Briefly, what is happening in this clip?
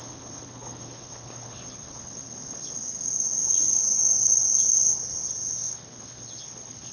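A chorus of cicadas.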